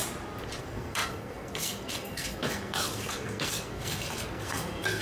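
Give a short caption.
Kitchen clatter: metal pots and utensils clinking and knocking, a string of irregular sharp clinks.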